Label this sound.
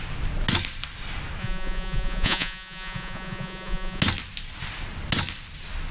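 air rifle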